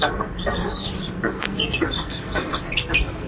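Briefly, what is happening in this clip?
Several young chicks peeping almost without pause in quick, high-pitched cheeps, with a few sharp knocks now and then.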